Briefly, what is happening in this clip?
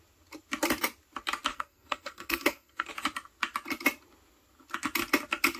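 Typing on the mechanical keyboard of a Freewrite Smart Typewriter.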